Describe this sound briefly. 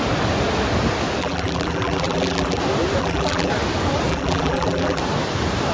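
Ocean surf breaking and washing up a sandy beach, heard as a steady rushing noise with no letup.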